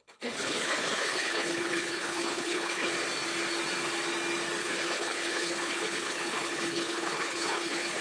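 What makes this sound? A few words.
vacuum cleaner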